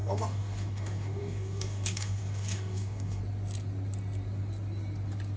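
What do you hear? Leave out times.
Steady low hum, with scattered crisp crackles and rustles as fingers handle a papadum and the plastic-lined wrapping of a nasi kandar packet.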